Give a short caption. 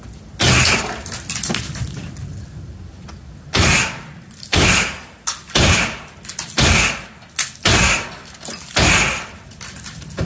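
Axe blows striking a metal-edged carport roof during demolition. There are about ten hard strikes, each with a short ringing decay.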